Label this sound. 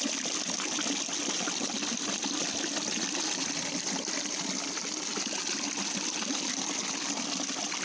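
stream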